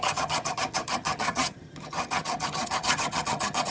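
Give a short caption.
Rapid back-and-forth hand sanding with a small strip of abrasive paper on a hollow 14kt gold bangle held on a wooden bench pin, with a few short pauses between runs of strokes.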